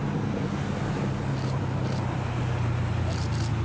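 A classic car's engine running at low, steady revs as it rolls past, growing slightly louder.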